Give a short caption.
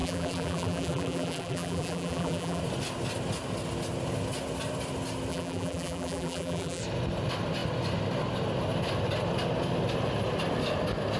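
Sperry New Holland 8070 combine harvester running steadily while harvesting rice: a constant engine drone with the dense rattling clatter of the turning header reel, auger and threshing works.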